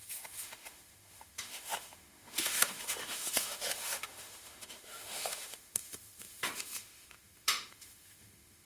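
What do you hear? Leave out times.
A small cardboard box being handled and opened by hand.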